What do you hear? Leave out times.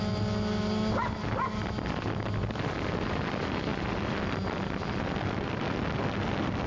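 DJI Phantom 1 quadcopter's motors and propellers running steadily, heard from its own onboard camera, with rushing propeller wash and wind on the microphone.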